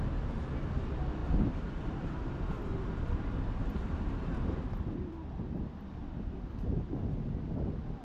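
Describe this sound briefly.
Steady city traffic noise from the road below, mostly a low rumble, with wind buffeting the microphone.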